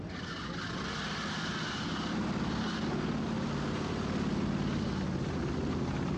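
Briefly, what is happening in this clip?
Truck engine revving hard with the wheels spinning in mud, stuck in two-wheel drive because its four-wheel drive is broken.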